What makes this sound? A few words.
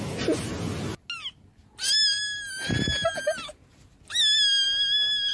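cat-like wail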